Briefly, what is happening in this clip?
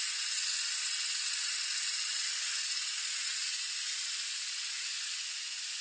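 Hand-held electric whisk running steadily in Yorkshire pudding batter of eggs, flour and milk, a loud, high whirring hiss as it beats air into the mixture.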